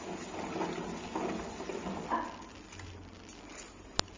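A steel spoon stirring thick flour batter in a stainless-steel bowl for about three seconds, then quieter, with a single sharp click near the end.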